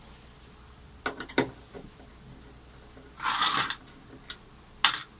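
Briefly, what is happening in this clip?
Bottom cover of an Onkyo A-9711 amplifier being unscrewed and lifted off: scattered clicks and knocks of the screwdriver, screws and rubber feet.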